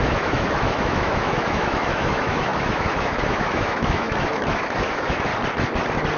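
Audience applauding. The dense clapping thins into separate claps near the end.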